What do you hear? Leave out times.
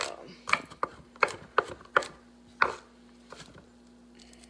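Chef's knife chopping vegetables on a wooden cutting board.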